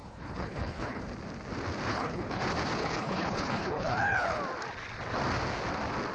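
Wind buffeting the camera's microphone and skis hissing through deep powder on a fast descent, a loud, gusting rush with a deep rumble. About four seconds in, a short tone rises and then falls.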